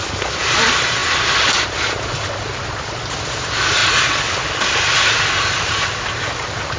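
Dry straw thatch rustling and crackling as it is pressed and smoothed onto a roof by hand. There are two bouts of rustling, each with a sharp snap or tap.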